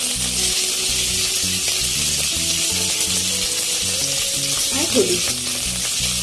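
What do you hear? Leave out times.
Potato wedges and green vegetable stalks sizzling steadily in hot oil in a nonstick pan, stirred with a wooden spatula.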